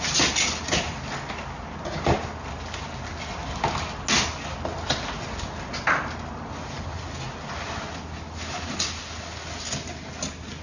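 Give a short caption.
Cardboard, paper and bubble-wrap packing rustling and crinkling as wrapped espresso machine parts are lifted out of a box, with scattered knocks and clinks of the parts.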